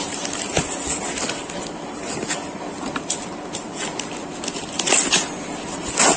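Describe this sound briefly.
Paper packaging being handled and unwrapped: rustling and crinkling with scattered sharp crackles and taps.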